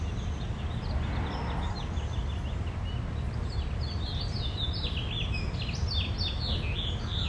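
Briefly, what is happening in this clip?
Small birds chirping and calling in quick high clusters, busiest in two stretches, over a steady low background hum.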